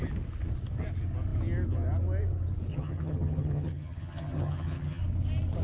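Low, steady rumble of the charter boat's engine, with wind buffeting the microphone and faint voices of other anglers on deck.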